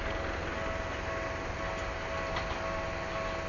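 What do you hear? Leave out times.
Electric train on the Ueda Electric Railway line.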